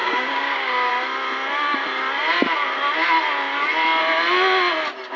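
Toyota Hilux rally car's engine heard from inside the cabin, revving up and down as it drives over rough desert track. The engine drops away briefly near the start and again near the end, and a single sharp knock comes about halfway through.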